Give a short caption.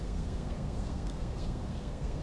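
Black cat purring as it is stroked: a steady low rumble, with faint short bird chirps above it.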